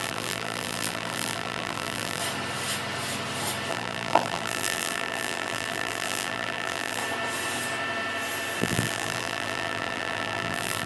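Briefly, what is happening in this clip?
A steady workshop machine hum with a few even tones, and over it a pencil rubbing on wood as a joint line is marked, with a few light knocks of the wood being handled.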